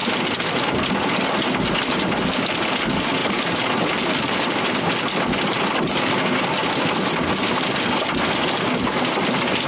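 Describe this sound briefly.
Steady, loud rain from a thunderstorm, a dense patter of many drops striking.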